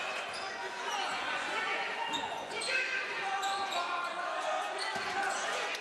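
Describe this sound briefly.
Basketball game in a gym: players and spectators calling out over one another, with a basketball bouncing on the hardwood floor.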